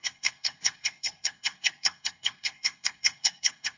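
Mechanical pocket watch ticking, crisp and even, about five ticks a second.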